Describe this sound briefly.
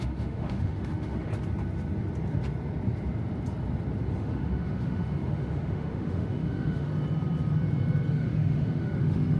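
Steady low cabin rumble of a Boeing 737 taxiing after landing.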